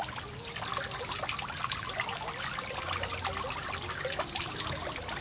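Small pond fountain spraying a jet of water that falls back and splashes continuously onto the surface of a small pond.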